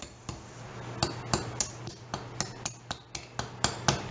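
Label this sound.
tool tapping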